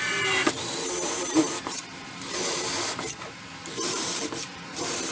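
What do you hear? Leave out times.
A cordless drill running in about six short bursts on a wooden cabinet door, whirring up and stopping each time, after a couple of sharp knocks.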